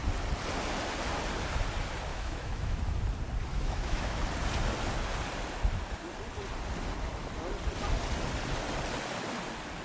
Anholt, Danmark - Waves
The recording is made by the children of Anholt School and is part of a sound exchange project with the school in Niaqornat, Greenland. It was recorded using a Zoom Q2HD with a windscreen.